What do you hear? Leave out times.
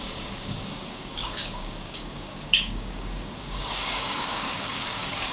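Hot oil sizzling as it is ladled over ground chili flakes in a stainless steel bowl and stirred with chopsticks to make chili oil.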